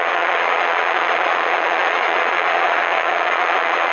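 Mountain stream water rushing over rocks close by, a steady even rush with no breaks.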